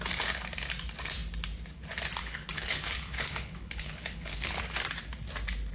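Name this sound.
handling noise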